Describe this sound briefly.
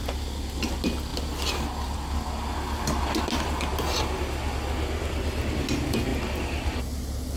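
Metal ladle clinking and knocking against a steel cooking pot while boiled dough dumplings are scooped out of hot water and tipped into a plastic colander.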